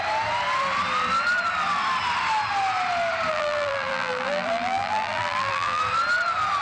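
Sirens of several police motorcycles wailing at once. Slow rising-and-falling wails overlap out of step over a low rumble.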